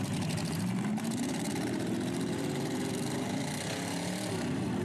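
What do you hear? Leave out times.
Several demolition derby trucks' engines running hard as the trucks push against each other.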